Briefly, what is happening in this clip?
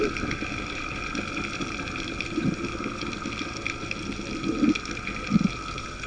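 Underwater sound picked up through a camera housing: a continuous muffled rush of moving water with scattered low knocks and sloshes, over a steady whine of several high tones that holds the whole time.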